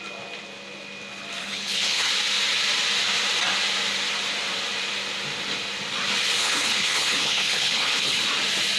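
Onion, ginger-garlic paste and ground spices sizzling in hot oil in a steel karahi while a ladle stirs them. The sizzle swells about two seconds in and again after six seconds, with one light knock a little before four seconds.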